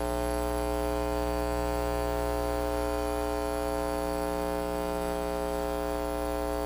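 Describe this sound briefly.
Steady electrical mains hum: a low hum with a buzz of higher tones above it, unchanging, with nothing else heard.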